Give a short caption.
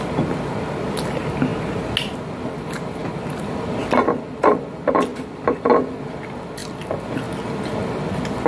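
Close-up wet chewing of a hand-fed mouthful of pancit canton noodles and rice.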